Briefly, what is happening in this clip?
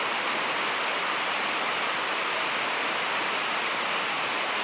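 Steady rushing of river water, an even hiss that does not change, with three faint clicks along the way.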